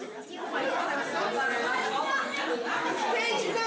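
Several people talking at once in a room: overlapping, indistinct conversation.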